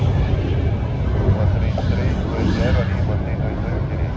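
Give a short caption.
Jet airliner engines giving a steady low rumble as an arriving airliner lands and rolls out on the runway.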